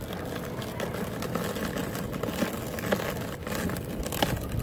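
Hands squeezing and crumbling a packed ball of dry cement powder: a continuous dense crunching and crackling, with sharper cracks about three seconds and four and a half seconds in.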